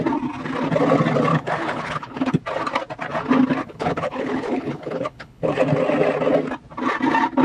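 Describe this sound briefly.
A small hand file rasping back and forth along the edges of the f-hole cut into an octave mandolin's wooden top, cleaning residue out of the aperture. It runs in uneven spells of strokes broken by brief pauses.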